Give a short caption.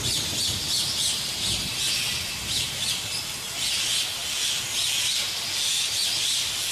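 Nighttime forest chorus of many small animals calling in rapid chirps and short high trills, layered and continuous.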